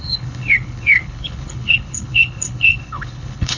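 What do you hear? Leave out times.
Small birds chirping in runs of short, quick notes.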